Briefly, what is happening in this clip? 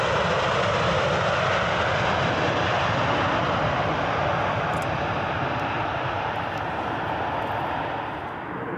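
Jet airliner engines running on landing: a Boeing 777-200's twin engines running loud as it touches down and rolls out.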